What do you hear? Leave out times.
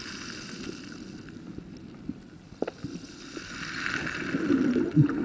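Muffled underwater noise from a camera held in the water.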